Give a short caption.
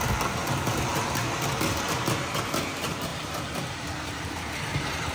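Roco model ÖBB 1670 electric locomotive and its beer wagons running along model railway track: a steady motor hum and rolling noise.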